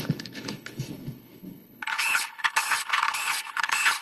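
Screws being backed out of a TV main board with a screwdriver: a few faint clicks, then from about two seconds in a quick run of short, high-pitched whirring and clicking strokes, about three a second.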